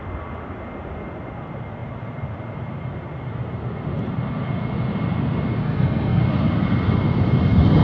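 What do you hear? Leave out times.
Boeing 737 jet engines at takeoff power as the airliner rolls down the runway and passes close by.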